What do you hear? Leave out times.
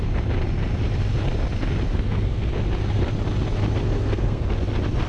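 Wind rushing over the microphone of a camera on a moving vehicle, over the steady low hum of its engine and tyres on the road.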